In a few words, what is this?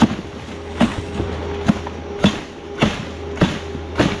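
strikes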